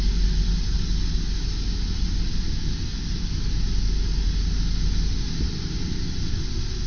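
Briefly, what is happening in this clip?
Ford 7.3L PowerStroke turbo-diesel V8 idling steadily, a low even rumble.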